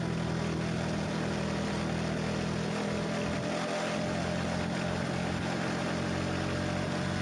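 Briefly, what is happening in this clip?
KTM RC 390's single-cylinder engine running under way, its pitch drifting gently with the throttle.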